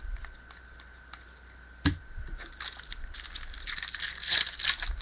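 Baseball trading cards being handled: a sharp knock about one and a half seconds in as cards are set down, then a crackly rustle of cards sliding and rubbing against each other that grows louder toward the end.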